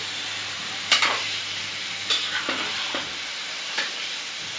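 Chicken pieces sizzling in hot mustard oil in a steel kadai, stirred with a metal slotted spoon that scrapes and knocks against the pan several times.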